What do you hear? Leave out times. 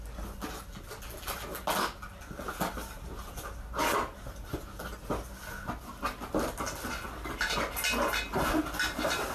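Sparse knocks and rustles from handling a keyboard stand's leg and its round plastic fitting.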